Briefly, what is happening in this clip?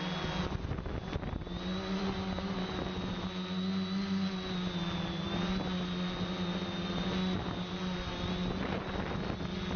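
Quadcopter drone's electric motors and propellers buzzing steadily, heard close up from the drone itself: a strong hum with a thin high whine above it, the pitch wavering slightly as the drone manoeuvres.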